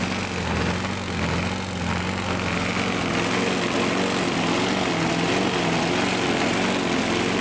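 Small single-cylinder four-stroke lawn mower engine running steadily at a constant speed, fed on gasoline vapor drawn from a vaporizing jug instead of liquid fuel. The sound cuts off abruptly near the end.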